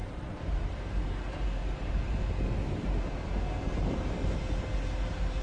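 Wind buffeting the microphone of a camera riding an open chairlift, a gusting low rumble over a muffled wash of fairground noise; a faint steady hum joins about four seconds in.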